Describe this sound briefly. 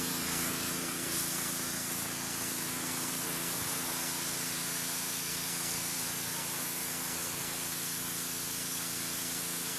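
Pressure washer spraying a steady jet of water, hissing, with the machine's motor humming steadily underneath.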